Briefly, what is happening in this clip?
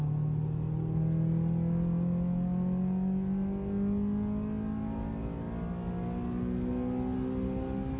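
Honda Civic's four-cylinder engine heard from inside the cabin while lapping a race track.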